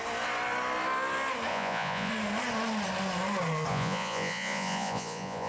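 Renault Clio rally car engine revving hard as it comes past at speed: the engine note swells just after the start, rises and falls as the driver lifts and gets back on the throttle, dips about three and a half seconds in, then climbs again.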